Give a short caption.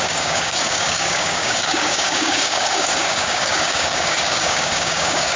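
Shallow stream running over rocks, a steady rush of water.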